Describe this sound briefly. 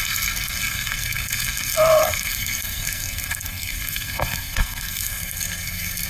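Eggs frying in bacon grease in a cast iron skillet: a steady sizzle.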